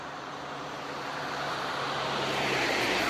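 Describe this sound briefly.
A white panel van driving past.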